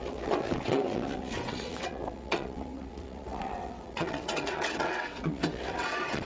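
Close handling noise: irregular knocks, clicks and scraping as the camera is moved around against the vent pipe, over a low steady hum that fades out about halfway through.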